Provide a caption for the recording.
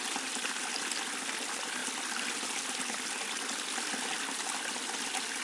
stream4 close
recorded with Sony PCM-D50, Tascam DAP1 DAT with AT835 stereo mic, or Zoom H2
close, flow, stream